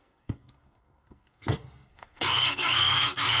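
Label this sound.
hole saw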